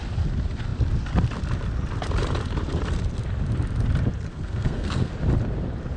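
Wind buffeting the microphone of a mountain bike's camera as the bike rolls fast down a dirt singletrack, with tyre rumble and several short clattering knocks from the bike over bumps.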